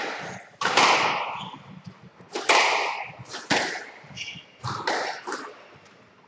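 Squash rally: the ball cracking off rackets and the court walls, a strike about every second, each echoing in the enclosed court.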